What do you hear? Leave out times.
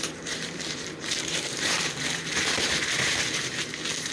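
Plastic bubble-wrap pouch crinkling and crackling as it is handled and opened, with a few sharp clicks.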